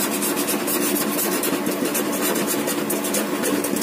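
Marker pen writing on paper: a quick run of short scratchy strokes as a word is written out.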